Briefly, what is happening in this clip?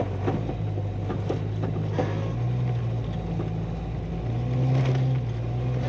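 Jeep Wrangler engine running under load as it drives through deep snow, heard from inside the cabin, with the noise of the tyres pushing through the snow; the engine note rises a little now and then.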